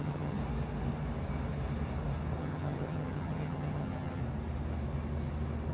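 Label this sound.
machine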